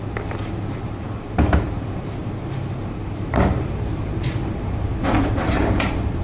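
Hands handling an SSD enclosure's packaging and parts on a wooden table: a knock about one and a half seconds in and a louder one about three and a half seconds in, then softer handling noise ending in a click.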